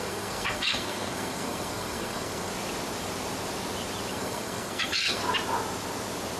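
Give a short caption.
A thrush giving short harsh calls.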